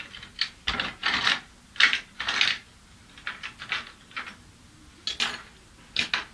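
Ballpoint pen scratching across notebook paper in a series of quick drawing strokes, densest and loudest in the first half, then a few shorter, separate strokes.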